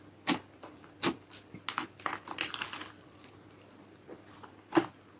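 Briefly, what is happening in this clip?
Slime with small beads mixed in being pressed, folded and stretched by hand, making sharp clicks and pops.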